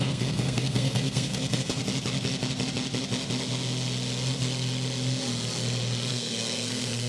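Pulling tractor's diesel engine revving hard under full throttle, pouring black smoke, and settling into a steady heavy pull as it drags the weight sled down the track in the second half.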